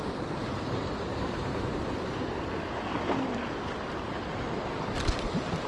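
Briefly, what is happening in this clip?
Steady sea surf washing on a rocky shore, mixed with wind on the microphone.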